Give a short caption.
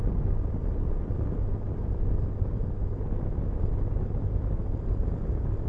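Wind rushing over a helmet-mounted camera while riding a BMW R1150GS motorcycle, its boxer-twin engine running steadily underneath.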